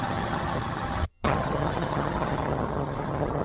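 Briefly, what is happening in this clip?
Mack six-cylinder turbo diesel in a heavy dump truck running steadily.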